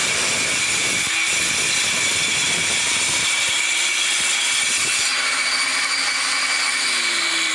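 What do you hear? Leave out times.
Angle grinder mounted as a pendulum saw, running with a steady high whine.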